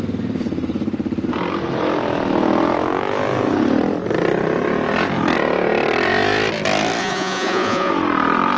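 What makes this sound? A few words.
motorcycle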